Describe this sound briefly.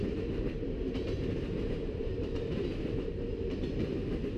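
Freight cars of a mixed manifest train rolling steadily past: a continuous rumble of steel wheels on rail with a regular clatter as the wheels cross rail joints.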